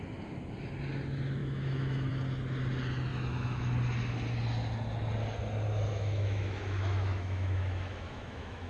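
Low-flying propeller airplane passing overhead, its engine drone loud and sliding steadily lower in pitch as it goes by, loudest in the middle and easing near the end.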